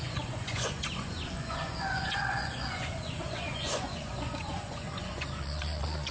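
Domestic chickens clucking, with a rooster crowing once about half a second in.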